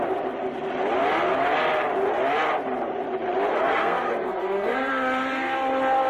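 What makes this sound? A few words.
racing engine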